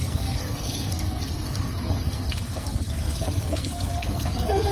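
Water spraying steadily from a hand-held pistol-grip hose nozzle onto a dog's wet coat in a tiled wash tub.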